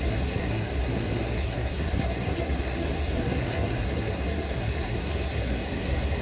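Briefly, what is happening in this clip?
Steady drone of jet aircraft engines in flight: a constant low rumble with an even hiss above it, unchanging throughout.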